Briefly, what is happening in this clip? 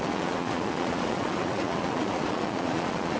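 Whitewater rapids rushing: a loud, steady, even noise of churning water with no breaks.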